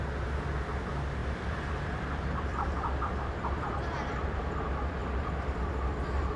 Traffic sound, Train traveling through, Construction sound
Zoom H6 +Rode NT4
Hsinchu City, Taiwan, 13 February 2017